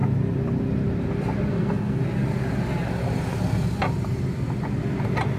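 A motor runs steadily with a low hum. A few sharp clicks of parts being handled sound about four and five and a half seconds in.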